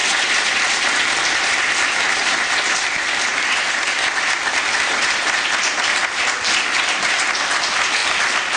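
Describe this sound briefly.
A large crowd applauding.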